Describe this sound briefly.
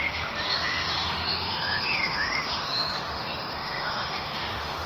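Several songbirds chirping and singing, with many short overlapping calls throughout, over a steady outdoor background hiss.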